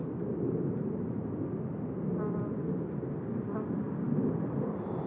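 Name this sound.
background noise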